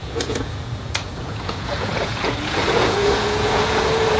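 Electric intercooler coolant pump on a Cadillac twin-turbo V6 starting up. There is gurgling of coolant and air that grows louder, and a steady pump whine sets in a little past halfway. The gurgling shows that air bubbles are still left in the intercooler circuit after repeated bleeding.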